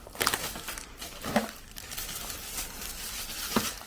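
Plastic wrapping crinkling and a small cardboard box being handled and opened, in scattered rustles and light clicks.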